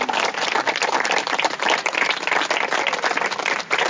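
A crowd of guests applauding, many hands clapping steadily together.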